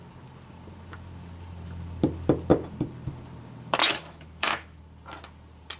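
Wooden-handled rubber stamp tapped on an ink pad and pressed onto paper on a tabletop: three quick light taps a little after two seconds in, then two longer, louder knocks around four seconds in.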